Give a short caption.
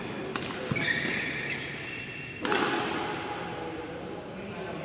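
Badminton rally: several sharp racket hits on the shuttlecock.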